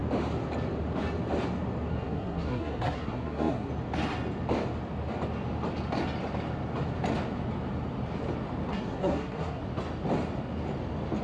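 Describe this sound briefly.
Passenger coaches of the Pakistan Railways Karachi Express rolling past at a platform, their wheels clattering over the rail joints in a steady run of rapid clicks and knocks over a continuous rumble.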